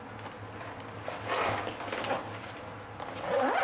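A sling bag being handled while it is packed: a brief fabric rustle about one and a half seconds in, then a louder short zipper pull near the end.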